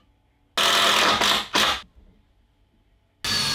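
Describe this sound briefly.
Cordless power tools working softwood framing timber: light knocks and clicks.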